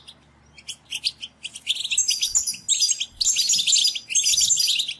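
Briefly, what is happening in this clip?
Several European goldfinches chattering together in rapid, high twittering phrases, broken by short pauses.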